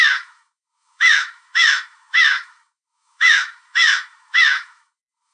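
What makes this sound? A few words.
crow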